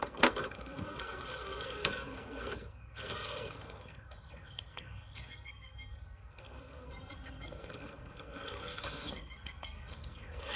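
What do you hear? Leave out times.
An electric RC rock crawler driving and climbing over rock: drive motor and gears running, tyres scrabbling, and the chassis knocking on stone.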